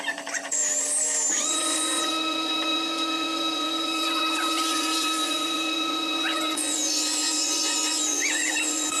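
A few light knocks, then a spindle moulder with a stock power feeder starts about one and a half seconds in and runs with a steady hum and a high whine while a thin wooden panel is fed along the fence.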